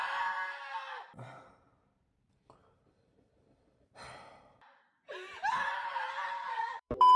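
A person's voice giving a drawn-out wordless cry, then a second one a few seconds later, with a short breathy sound between them. Near the end a loud, steady beep tone cuts in.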